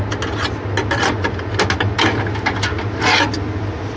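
Handling noises at a refrigerator's freezer evaporator coil: a string of light clicks and scrapes from a hand working metal parts at the defrost heater and drain trough, with a longer scrape a little past three seconds in. A steady low hum runs underneath.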